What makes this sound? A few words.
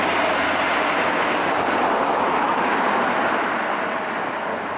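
traffic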